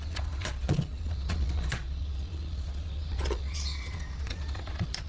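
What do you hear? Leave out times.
Irregular sharp clicks, taps and light rattles of plastic and small metal parts as a Toshiba laptop is taken apart by hand: the case is handled and a screwdriver is worked under the keyboard's edge.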